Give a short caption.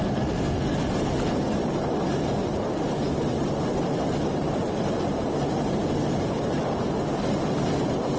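Suzuki 125cc two-stroke engine of a homemade rail cart running steadily under way, mixed with the steel train wheels rolling along the rails.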